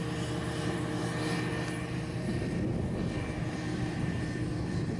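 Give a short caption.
New Holland FR self-propelled forage harvester at work.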